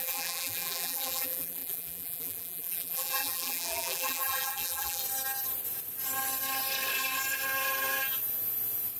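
5-axis CNC milling machine's spindle and long end mill cutting Japanese cedar: a steady whine with several pitches over a hiss, dropping away and coming back every two to three seconds.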